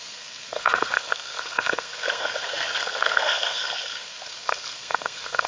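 Spinning reel and rod being worked: two sharp clicks, then a steady whirring of the reel for a couple of seconds, then a quick run of small clicks near the end.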